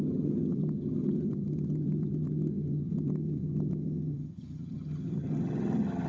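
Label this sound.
car engine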